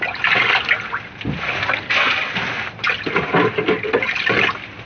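Bilge water being scooped out with a plastic jug cut in half as a bailing can: irregular splashing and sloshing strokes, with sharp clicks among them.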